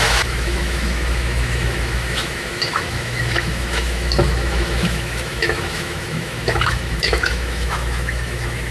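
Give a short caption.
Tofu-and-flour dough strips deep-frying in oil.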